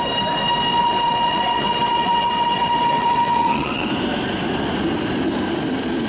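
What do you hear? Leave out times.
Electric suburban train pulling out along the platform.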